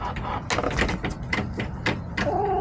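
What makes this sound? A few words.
chicken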